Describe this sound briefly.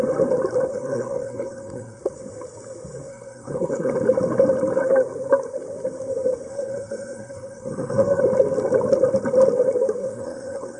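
A scuba diver breathing through a regulator underwater.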